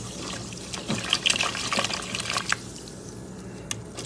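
Broccoli florets being washed by hand in a stainless steel pot of water: irregular small splashes and sloshes as the hand rubs and stirs them, easing off near the end with one sharp click.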